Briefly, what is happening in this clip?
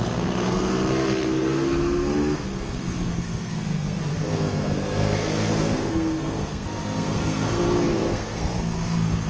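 YCF F125 pitbike's single-cylinder four-stroke engine revving hard, its pitch climbing over and over and dropping off sharply each time the throttle is shut.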